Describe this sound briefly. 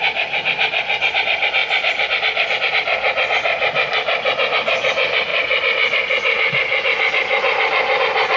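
Simulated steam chuffing from the onboard sound system of a 3rd Rail Sunset O-gauge PRR E6 4-4-2 Atlantic model locomotive running with a freight train.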